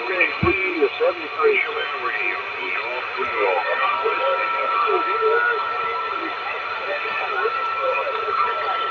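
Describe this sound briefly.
CRT SS-9900 CB radio receiving the 11-metre band through its speaker: steady band hiss with weak, garbled distant voices fading in and out.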